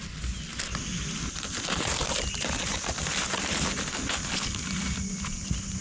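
Dry leaf litter rustling and crackling as a gloved hand digs out and pulls up a mushroom from the forest floor, with a louder crackle about one and a half seconds in.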